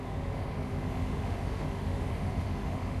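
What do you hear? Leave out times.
Cabin sound of a MAN NL263 Lion's City city bus driving at a steady speed: an even diesel engine hum over road rumble.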